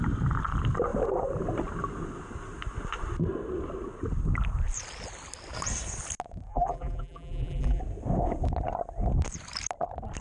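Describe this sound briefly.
Sea water sloshing and bubbling against a microphone that dips in and out of the water.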